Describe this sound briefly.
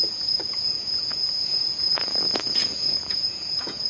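Night insects trilling steadily on one high note.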